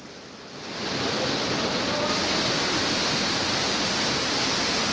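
Waterfall and fast-flowing water: a steady, even rush that fades in over the first second.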